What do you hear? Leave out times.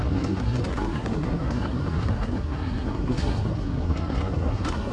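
Wind rushing over the camera microphone and knobbly tyres rolling over a dirt and gravel trail as a mountain bike rides fast downhill. The loud rushing noise drops briefly several times.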